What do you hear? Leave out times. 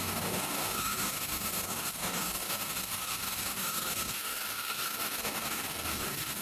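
Carpet-cleaning extraction wand running under strong vacuum, pulling water back up the hose: a steady high whine over a rushing hiss that surges with each stroke across the carpet.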